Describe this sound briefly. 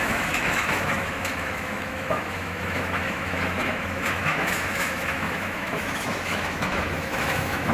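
Diesel engines of several tracked hydraulic excavators running steadily while they demolish concrete buildings, with repeated crunching and clattering of breaking masonry and falling rubble.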